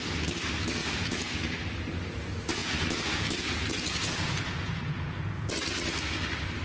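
Fireworks display firing a dense barrage: a rapid run of sharp bangs from ground-launched effects, about two or three a second, over a continuous low rumble. The bangs thin out briefly around four and a half seconds in, then a sharp bang starts them again.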